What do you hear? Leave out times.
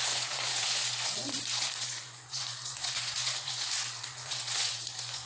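Clear plastic parcel wrapping crinkling and rustling as hands work at it, in irregular bursts.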